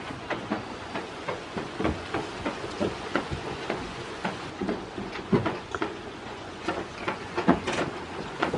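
Irregular light taps and knocks, a few a second and of uneven strength, with a couple of louder knocks near the end.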